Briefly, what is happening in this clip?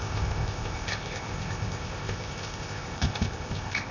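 A few light clicks and taps of metal parts being handled as the electric planer's pulley cover plate is fitted onto its body, over a low steady rumble.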